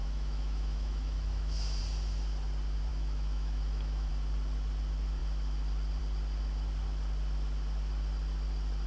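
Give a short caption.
Steady low electrical hum, like mains hum on the recording.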